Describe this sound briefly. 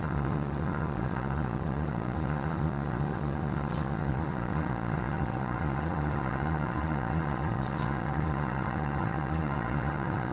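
Alfa Romeo 147 JTD turbodiesel engine running at a steady engine speed, with no revving.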